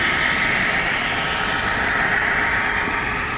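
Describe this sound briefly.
N scale model trains running on the layout: the small locomotive motors whine steadily and the wheels rattle along the track in a fast, even clicking.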